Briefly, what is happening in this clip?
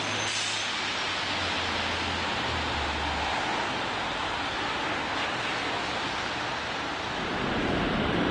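Diesel city bus engines running with a low, steady hum as buses drive past on a busy street, over steady traffic noise.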